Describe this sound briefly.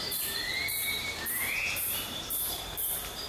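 Tropical forest insects and birds.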